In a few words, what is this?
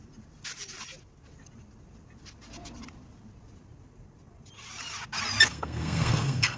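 passing vehicle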